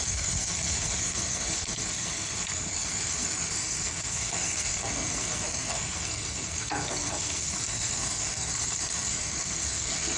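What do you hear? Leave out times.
Chicken and kabab meat sizzling on the hot grates of a gas barbecue grill, a steady hiss, with a few sharp clicks of metal tongs against the grate as the chicken pieces are turned.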